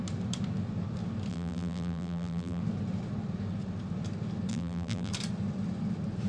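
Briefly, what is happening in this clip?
Light scattered clicks and taps as hands handle an opened laptop's motherboard and plastic and metal chassis, over a steady low hum.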